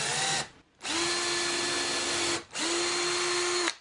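DeWalt cordless drill drilling a pilot hole into plywood, its motor whining in three runs: the first speeds up, the other two hold a steady pitch.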